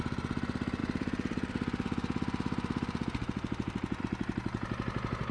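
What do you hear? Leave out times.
Honda GX120 single-cylinder four-stroke engine on an Allett Kensington 20H reel mower running steadily just after an oil change, warming up to circulate the fresh oil.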